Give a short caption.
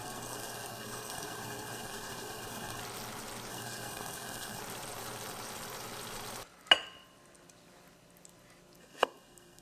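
Sardines in tomato sauce with bok choy sizzling in a pot with a steady hiss, a wooden spatula stirring and knocking against the pan every so often.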